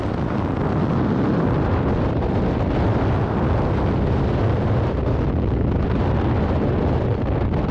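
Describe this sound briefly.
Freefall wind blasting over a skydiver's camera microphone: loud, steady, low buffeting.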